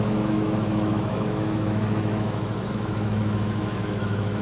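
The Briggs & Stratton 24 hp twin-cylinder engine of a Craftsman riding lawn mower running steadily, heard from the driver's seat.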